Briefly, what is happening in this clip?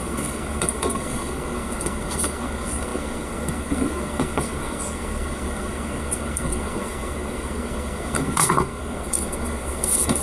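Steady low room hum with faint small handling ticks.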